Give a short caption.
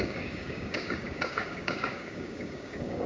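Wind buffeting the microphone as a low rumble.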